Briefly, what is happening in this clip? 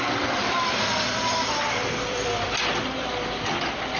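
CAT hydraulic excavator's diesel engine running under load, with a hydraulic whine that rises and falls as the loaded boom lifts and swings.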